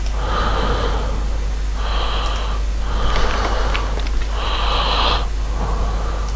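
A person's breathing close to the microphone, about five slow breaths in and out, with a few faint clicks.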